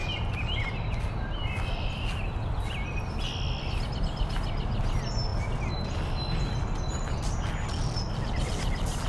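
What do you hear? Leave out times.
Outdoor ambience: several birds chirping and singing over a steady low rumble, with scattered light clicks.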